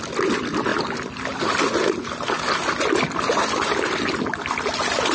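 Muddy water sloshing and splashing in repeated, irregular swishes as a plastic toy train is dunked and shaken through it by hand to wash off the mud.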